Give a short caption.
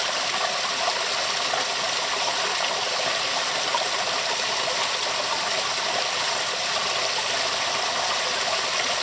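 Small waterfall, thin streams of water splashing steadily down rock ledges into a shallow pool.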